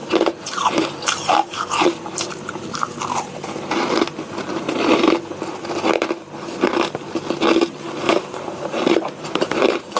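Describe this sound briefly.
Yellow-flavoured crushed and shaved ice being bitten and chewed.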